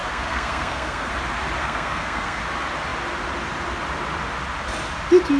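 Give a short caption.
Steady low background noise with a low rumble and no distinct events.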